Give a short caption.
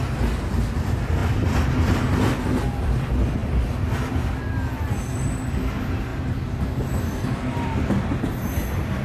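Loaded coal hopper cars of a freight train rolling past in a steady, heavy rumble, with short high wheel squeals now and then.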